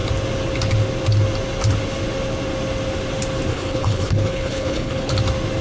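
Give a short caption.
Typing on a computer keyboard: irregular keystroke clicks in short runs, over a steady faint hum.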